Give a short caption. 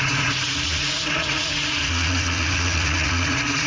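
Quadcopter's electric motors and propellers whining steadily in flight, heard from the craft itself, the pitch dipping and rising slightly as the throttle changes. Wind rumbles on the microphone.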